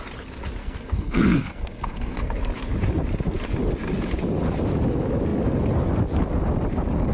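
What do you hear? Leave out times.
Wind buffeting the microphone over the rattle of a mountain bike's tyres and frame on a dirt trail.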